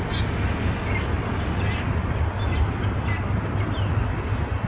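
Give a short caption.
Low, steady rumble of a passing container ship's engine, with faint bird chirps several times.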